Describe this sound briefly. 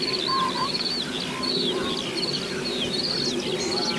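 A dense chorus of many songbirds singing and chirping throughout.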